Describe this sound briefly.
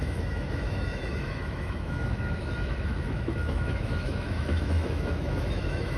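Double-stack intermodal container freight train rolling past at close range, a loud, steady rumble of railcars on the track.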